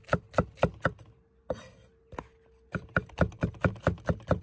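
Chef's knife thinly slicing green bell peppers on a wooden cutting board, the blade knocking the board about four times a second. The strokes stop for about a second and a half in the middle, with two single strokes, then start again.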